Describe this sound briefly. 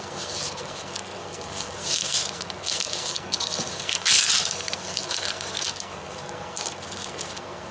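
Paper and craft materials handled on a desk: faint rustles.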